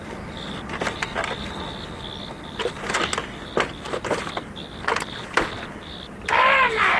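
Scattered knocks and scrapes of someone clambering over a clay-tile roof, over a faint steady high tone. Near the end a parrot lets out loud, harsh squawks.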